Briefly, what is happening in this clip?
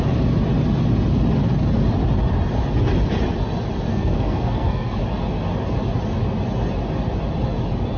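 In-car ride noise of a WMATA Breda 2000 Series Metrorail car under way: a steady rumble of wheels on rail.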